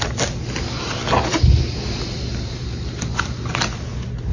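Foil booster-pack wrapper crinkling and Pokémon trading cards being handled, with a scatter of light clicks and taps, a soft thump about one and a half seconds in, and a few more card clicks near the end.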